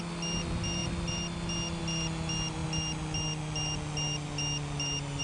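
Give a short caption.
TBS Discovery quadcopter's brushless motors spinning at idle on the ground.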